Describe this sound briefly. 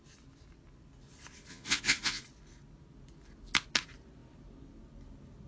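Fingernails tapping and clicking on small hard plastic doll accessories, a toy hand mirror and a toy comb.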